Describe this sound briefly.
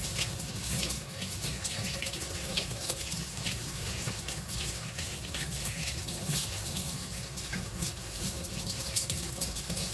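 Kitchen tap running steadily into a stainless steel sink while hands rinse and rub pieces of fish under the stream, the water splashing and spattering.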